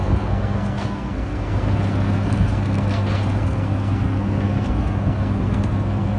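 Steady low hum over an even rush of running airport apron machinery beside a parked airliner.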